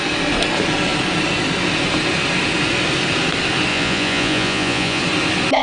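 Steady rushing air noise with a faint low hum, from the hotel room's ventilation running.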